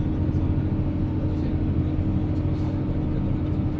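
Deutz-Fahr 6150 CShift tractor engine running steadily under load, heard from inside the cab, while it pulls a Lemken Rubin 9 disc harrow through wheat stubble.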